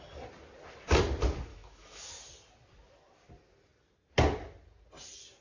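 Heavy thuds and slaps on a padded martial-arts mat as a man is taken down with a half shoulder throw and breaks his fall. There is a sharp impact at the start, a loud landing thud a little under a second in, and another sharp slap about four seconds in.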